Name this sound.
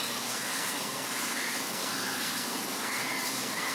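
birds in rain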